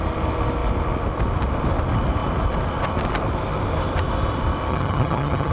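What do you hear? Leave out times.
Hero Hunk motorcycle's single-cylinder engine running steadily at cruising speed, heard from the rider's seat with a heavy rush of wind over the microphone.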